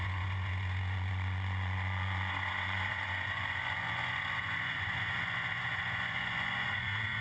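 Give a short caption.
Classic BMW racing sidecar outfit's engine running hard at speed, heard from on board. The revs rise and fall continuously through corners and gear changes.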